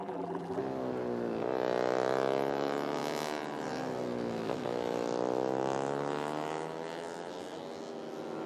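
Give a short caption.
Four-stroke 150 cc underbone (bebek) race motorcycles at full throttle, their pitch climbing through each gear and dropping at shifts. Bikes pass close with a falling pitch as they go by.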